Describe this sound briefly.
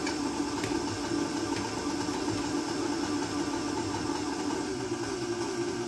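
Electric stand blender motor running steadily as it blends a jar of citrus juice.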